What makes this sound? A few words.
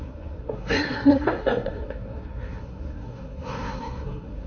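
camera shutter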